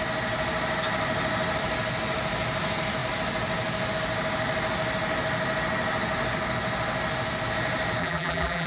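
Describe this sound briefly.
Helicopter in flight heard from inside the cabin: steady engine and rotor noise with a constant high whine over it.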